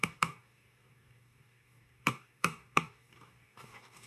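Spoon tapping sharply against the rim of a plastic tub, knocking tapioca starch off it: three quick taps, then three more about two seconds later, followed by faint scraping.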